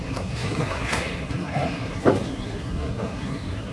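Eraser being wiped across a board to clear the writing: soft rubbing with a few high squeaks that rise and fall in pitch, and one short knock a little past halfway.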